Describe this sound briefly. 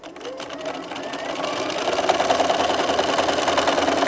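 Electric sewing machine stitching a seam.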